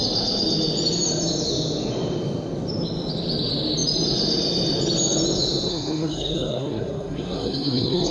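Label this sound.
songbird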